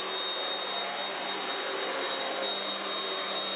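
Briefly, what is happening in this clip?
Vax U87 (Power 7) 2200-watt bagless upright vacuum cleaner running steadily while vacuuming carpet: a constant rush of air and motor with a high steady whine on top.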